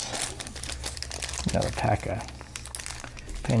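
Irregular crinkling and rustling of trading-card pack wrappers as they are handled and opened.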